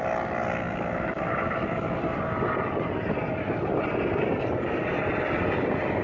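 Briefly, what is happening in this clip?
A 4x4's engine revving hard as it drives and slides through loose dune sand, the revs rising and falling.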